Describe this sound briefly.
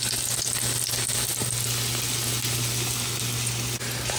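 Food frying in oil in a pan, a crackling sizzle of fine pops.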